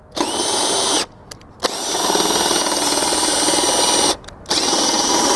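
Cordless drill turning the adjustment screw of an adjustable patio drain, raising or lowering its stainless steel top. It runs in three steady spells: briefly near the start, then longer from about one and a half seconds in, and again after a short stop near the end.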